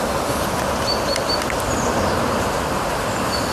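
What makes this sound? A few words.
outdoor ambience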